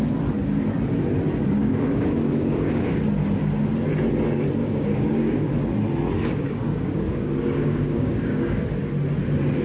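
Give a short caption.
Offshore racing powerboat engines running at high speed, several engine tones rising and falling in pitch as the boats pass.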